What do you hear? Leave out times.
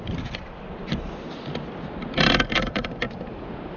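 Knocks, scrapes and rubbing from a camera being handled and turned, over a low rumble.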